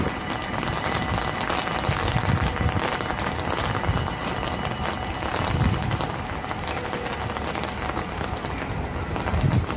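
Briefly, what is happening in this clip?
Rain falling and pattering on a wet platform and on the microphone.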